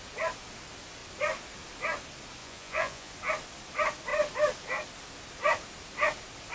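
A dog barking: about a dozen short, faint barks at uneven intervals, several coming in quick succession around the middle.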